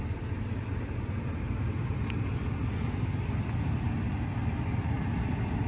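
Steady low rumble of motor vehicle noise, even in level throughout.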